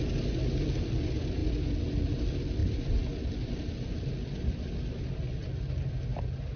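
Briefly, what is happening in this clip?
Steady low road rumble heard inside a moving car on a rain-soaked road, with a hiss of tyres on the wet pavement.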